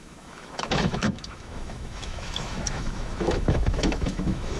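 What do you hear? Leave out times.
Scattered clicks and knocks of handling inside a parked car, over a low rumble.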